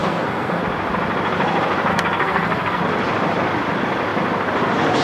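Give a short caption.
Diesel engine of a gravel carrier ship (grab-crane sand and gravel vessel) running as it passes, a steady low throbbing drone with a rush of noise over it.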